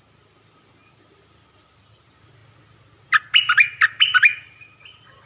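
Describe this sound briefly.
Caged decoy songbird.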